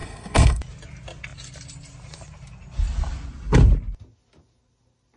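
Two dull thumps about three seconds apart over a low rumble, typical of a handheld phone's microphone being knocked and handled. The sound cuts off suddenly near the end.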